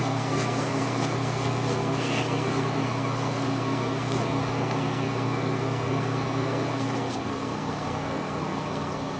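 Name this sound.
machine hum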